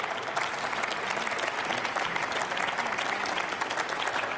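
Applause: many people clapping steadily.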